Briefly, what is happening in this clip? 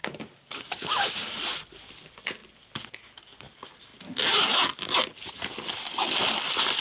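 Zipper on a fabric drone carrying bag being pulled in several separate noisy strokes.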